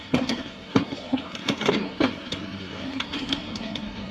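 A quick series of sharp clicks and taps from small tools handling a circuit board during a repair, then a low steady hum near the end.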